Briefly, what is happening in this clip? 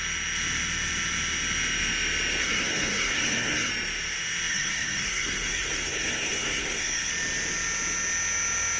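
Thunder Tiger Mini Titan RC helicopter in flight, recorded from its onboard camera: the electric motor and drive gears whine steadily in several high tones that drift slightly in pitch, over a low hum.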